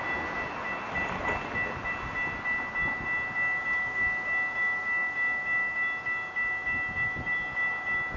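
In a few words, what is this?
crossing bell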